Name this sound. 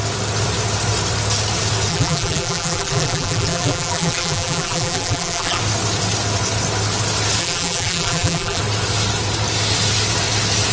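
frying steak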